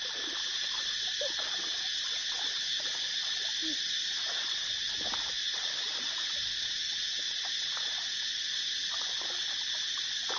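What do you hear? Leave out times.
Steady high-pitched chorus of frogs and insects, with irregular short clicks and knocks scattered through it.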